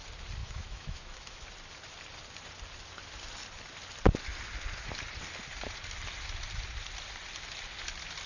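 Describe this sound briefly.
Steady rain falling.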